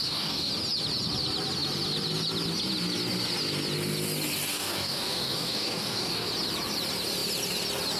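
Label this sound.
chick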